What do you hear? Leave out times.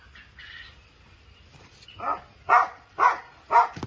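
Kittens mewing: a faint mew.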